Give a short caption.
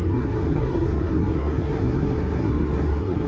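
Airbus A220 cabin noise on descent: a steady low drone of its Pratt & Whitney PW1500G geared turbofan engines and rushing airflow, heard inside the cabin near the wing.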